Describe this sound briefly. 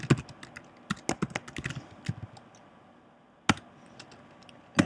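Typing on a computer keyboard: runs of quick keystrokes broken by short pauses.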